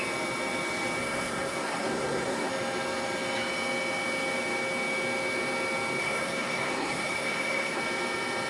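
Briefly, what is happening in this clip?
Milltronics RH-25 rigid-head CNC mill running a program.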